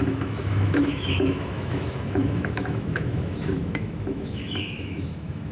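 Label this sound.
torch connector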